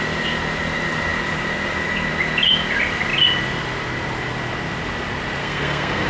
Kangding St., Taitung City - Small village
Small village, Birdsong, Traffic Sound, Very hot weather
Zoom H2n MS + XY